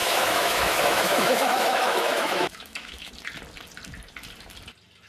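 Pork leg deep-frying in hot oil with a loud, dense sizzle that cuts off abruptly about two and a half seconds in, followed by faint scattered clicks and taps.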